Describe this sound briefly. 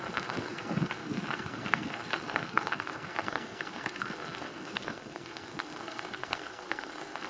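Bicycle tyres rolling over a crushed-gravel trail, a steady crunching hiss.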